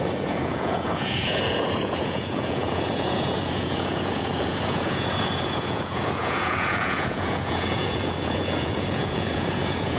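Motorcycle engine running steadily while riding, with road and wind noise on the microphone.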